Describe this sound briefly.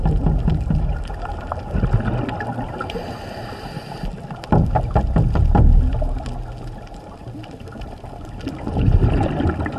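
Muffled underwater sound picked up by a camera in its waterproof housing.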